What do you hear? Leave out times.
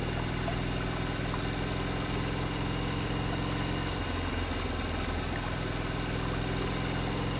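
Small electric motor of a miniature water pump running with a steady hum, its pitch wavering slightly.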